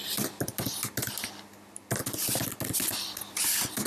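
Computer keyboard typing: quick, irregular keystrokes with a short pause a little before halfway, then fast typing again.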